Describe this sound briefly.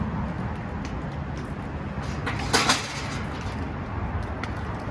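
Street traffic with the steady low hum of an idling vehicle engine.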